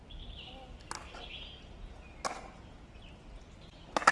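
Skateboard clacking on paving stones: a couple of light clicks, then a quick cluster of sharp clacks near the end.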